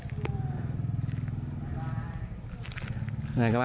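A low, steady engine-like hum, with a single faint click about half a second in and a brief spoken word near the end.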